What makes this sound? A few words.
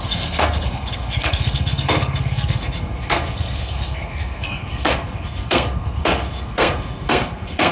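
knocking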